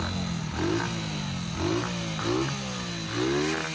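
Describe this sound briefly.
Hero Splendor's single-cylinder four-stroke engine revved at a standstill in about six quick throttle blips, each rising and falling back.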